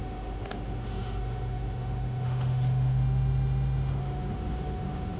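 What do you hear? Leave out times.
Airbus A319-111 cabin noise beside the wing, with the aircraft on the ground.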